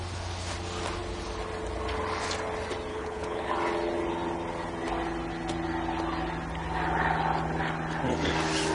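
A motor engine running steadily, with a low hum and a few steady tones that shift slightly in pitch.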